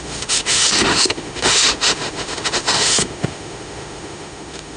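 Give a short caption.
Sheets of thick patterned scrapbook paper handled by hand, fanned, slid over one another and flicked. The result is bursts of dry rustling and swishing with a few sharp snaps, separated by quiet pauses.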